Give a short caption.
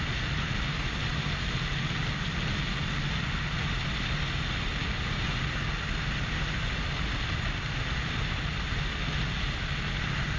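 Triumph Daytona 675's three-cylinder engine running steadily at a slow highway cruise through an Arrow exhaust, mixed with a constant rush of wind and road noise.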